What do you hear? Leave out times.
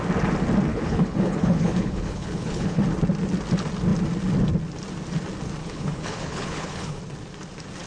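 Thunderstorm: steady heavy rain with thunder rumbling.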